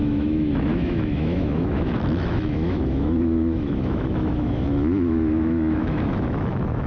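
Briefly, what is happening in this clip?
Motocross dirt bike engine heard from on board, repeatedly revving up and dropping back as the rider accelerates, shifts and rolls off through the turns.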